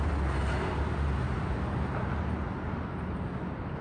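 Steady low rumble, heaviest in the first second and a half and then easing slightly.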